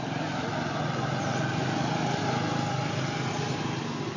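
A motor vehicle's engine running steadily as it passes, growing louder toward the middle and then fading.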